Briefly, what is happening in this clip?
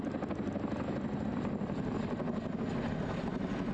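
US Army CH-47F Chinook tandem-rotor helicopter flying low overhead, its rotors beating rapidly and loud without a break.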